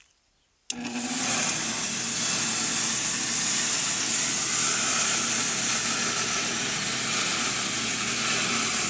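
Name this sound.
trim saw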